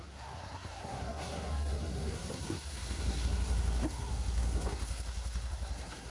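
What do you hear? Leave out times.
Cars driving through a flooded ford: water rushing and splashing off the wheels and body over the low running of the engines.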